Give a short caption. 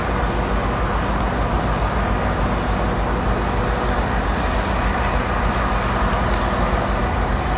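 Tri-Rail diesel locomotives idling steadily at the platform.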